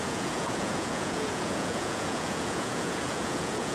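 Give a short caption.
Fast snowmelt water rushing over and between rocks, a steady, even noise of moving water.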